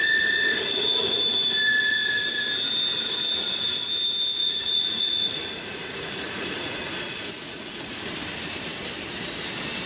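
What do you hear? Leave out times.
Freight train of tank cars and boxcars rolling past: a steady rumble and clatter of steel wheels on the rails, with wheel squeal coming and going in several high tones.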